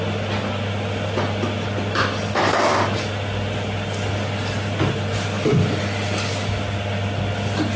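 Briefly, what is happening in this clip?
Scattered light knocks and clicks of hand work on white kitchen wall cabinets, a screwdriver turning the screws that level them.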